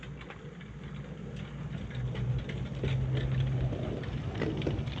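Battery-electric 7¼-inch gauge miniature locomotive running past on its track: a steady low motor hum that grows louder over the first few seconds as it approaches, with the wheels clicking and rattling over the rails.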